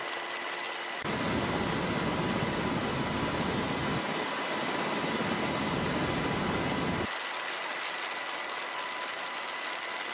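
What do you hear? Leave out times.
Helicopter turbine engines and rotor running steadily, heard from aboard the aircraft, with a constant high whine over a rushing drone.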